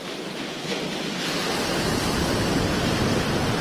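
Ocean surf breaking and rushing in whitewater around the angler standing in the shallows. The rush swells and grows louder about one and a half seconds in as a wave comes through.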